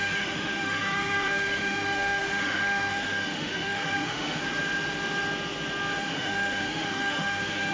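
CNC router spindle whining steadily at high speed while it cuts groove lines into a laminated cabinet-door panel, over a steady rushing noise. A few of the higher tones drop in and out as the cut goes on.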